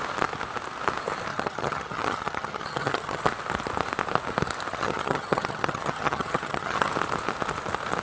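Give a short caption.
Heavy rain falling steadily, with a dense spatter of separate drops striking close by.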